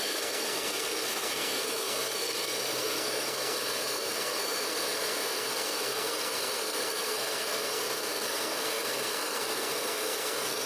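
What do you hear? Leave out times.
Dumore toolpost grinder and lathe motors switched on.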